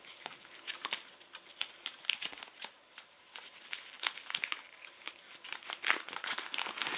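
Plastic zip-lock freezer bags crinkling as they are pulled out of a cardboard box, with the box rustling in the hands: an irregular run of crackles, busiest in the second half.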